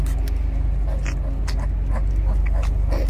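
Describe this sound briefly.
A steady low hum of an idling engine, with a few faint clicks over it.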